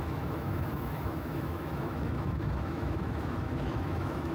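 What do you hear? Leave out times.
Wind buffeting a microphone on a moving bicycle: a steady low rumble with constant flutter.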